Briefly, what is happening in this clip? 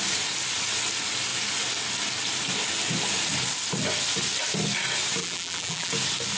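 Shredded cabbage, tomato and onion sizzling in hot oil in a non-stick wok while a wooden spatula stirs and scrapes them, with scattered light knocks of the spatula against the pan.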